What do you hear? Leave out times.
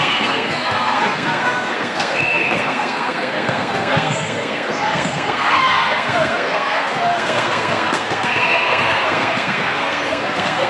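Volleyball players and spectators shouting and calling out in a large, echoing sports hall, with the ball being hit and bouncing. A few brief high squeaks cut through the voices.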